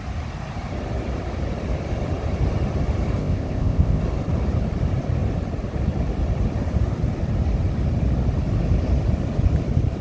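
Strong hurricane wind buffeting the microphone in a low, uneven rumble, over the steady rushing noise of heavy surf breaking on the beach; the gusts grow stronger near the end.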